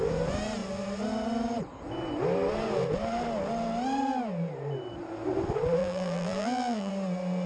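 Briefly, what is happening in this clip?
FPV quadcopter's brushless motors and propellers whining, the pitch rising and falling constantly with throttle during freestyle flying, heard from the drone's own onboard camera.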